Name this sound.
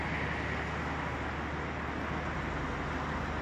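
traffic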